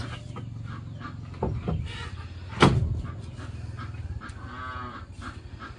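Wooden floor planks knocking and shifting as they are laid on a timber floor frame, with one sharp wooden knock about two and a half seconds in. Chickens cluck in the background, with a short call near the end.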